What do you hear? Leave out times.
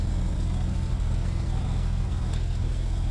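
A few clicks.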